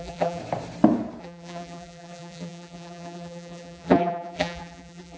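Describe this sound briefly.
A plastic margarine tub being scrubbed and handled in a stainless steel kitchen sink, with several sharp knocks as it bumps against the sink.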